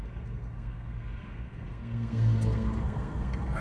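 Road and engine noise of a Jeep driving on the freeway, heard from inside the cabin: a steady low rumble, with the engine hum swelling slightly past the middle.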